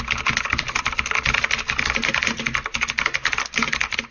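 Rapid computer-keyboard typing, a dense, irregular run of key clicks that stops abruptly near the end.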